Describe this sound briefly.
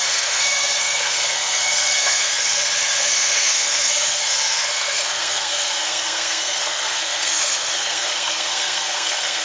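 Sawmill band saw running and ripping a long timber plank, a loud, steady rasping hiss.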